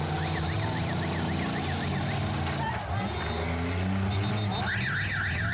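Demolition derby car engines running in a low steady drone. Over it, a warbling alarm-like tone swings up and down nearly four times a second, faint at first and loud from about four and a half seconds in.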